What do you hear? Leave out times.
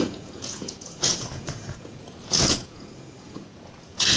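A person chewing and making wet mouth sounds while eating rice and chicken curry by hand, in short irregular bursts with quiet gaps between them.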